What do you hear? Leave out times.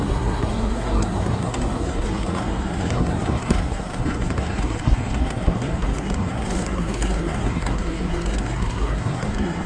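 Scania R420 truck's 12-litre inline-six diesel engine idling steadily.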